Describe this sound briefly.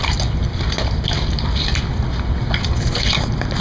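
Siberian husky biting and chewing a watermelon wedge, rind and all: irregular wet crunches and clicks, over a steady low background rumble.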